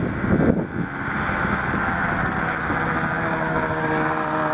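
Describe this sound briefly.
Yamaha GPX 433 snowmobile's two-stroke engine running hard on a speed run.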